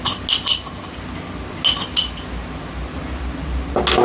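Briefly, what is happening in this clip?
Metal spoon clinking and scraping against a glass jar while scooping out solid coconut oil, heard as a run of sharp, irregular clicks. Later the jar is set down and the spoon clinks against the bowl.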